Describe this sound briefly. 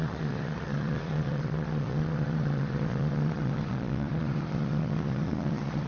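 Outboard-style motorboat engines droning steadily as boats speed past on the river.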